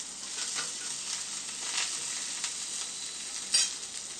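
A tadka of mustard seeds, garlic, chilli, curry leaves and coriander sizzling in hot oil in a small pan: a steady sizzle with scattered crackles. A single sharp crack stands out a little before the end.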